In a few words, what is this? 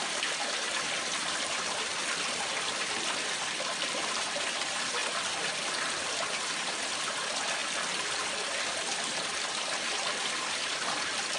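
flowing water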